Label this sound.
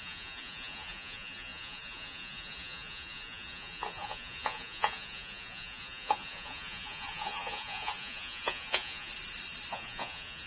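insects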